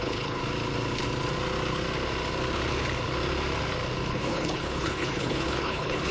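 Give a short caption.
Yamaha WR250F dirt bike's single-cylinder four-stroke engine running at low speed, recorded on the bike itself.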